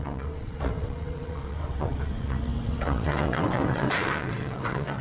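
Hydraulic excavator's diesel engine running with a steady low rumble and a few single knocks. About three seconds in, a louder run of metal clanking and scraping starts as its bucket works the scrap metal load off a trailer.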